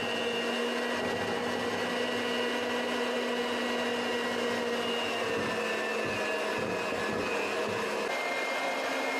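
Electric hand mixer running steadily with its beaters whipping chocolate ganache in a bowl, a constant motor whine whose pitch dips slightly about five and a half seconds in.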